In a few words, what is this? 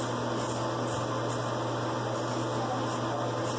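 straight razor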